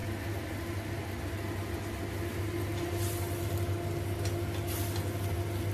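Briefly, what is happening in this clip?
A steady machine hum with a constant tone runs throughout, over the light bubbling of a pan of beef and glass noodles simmering in sauce.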